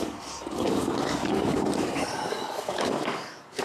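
A deflated inflatable kayak's hull being unfolded and shifted by hand on a tiled floor: irregular rustling and scraping of the stiff fabric, with a sharp knock near the end.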